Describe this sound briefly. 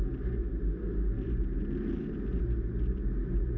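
A vehicle driving along beach sand.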